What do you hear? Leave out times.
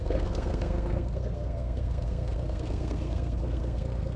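Charter fishing boat's engine running steadily under way, with water rushing along the hull.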